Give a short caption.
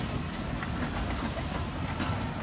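Crawler bulldozer's diesel engine running steadily under load, with frequent clanks and knocks of its steel tracks and gear.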